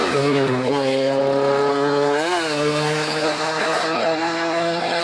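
Race-prepared Honda Civic hatchback engine revving hard as the car accelerates away up the hillclimb. Its pitch climbs slowly, with a brief wobble about halfway through.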